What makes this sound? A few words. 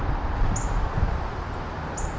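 chickadee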